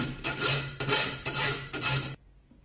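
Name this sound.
hand file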